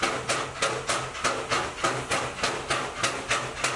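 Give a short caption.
Steam locomotive exhaust chuffing in a quick, even rhythm as it pulls the train, over a steady low hum.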